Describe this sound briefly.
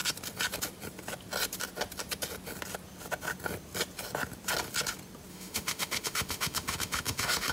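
A plastic stick scraping and crushing pressed eyeshadow powder in a makeup palette.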